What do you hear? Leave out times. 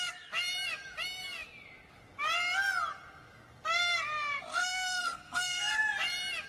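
Peacocks calling: a rapid series of loud, short honking calls, each rising and falling in pitch, often in twos and threes.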